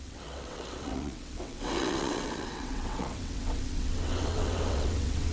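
Slow, deep breaths in and out, about three audible breaths, taken while holding a stretch. A low rumble builds underneath from about halfway.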